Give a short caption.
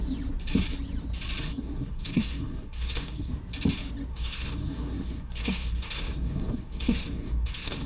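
midTbot ESP32 pen plotter at work.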